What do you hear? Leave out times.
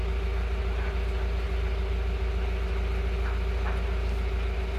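A vehicle engine idles steadily with a constant low rumble and hum.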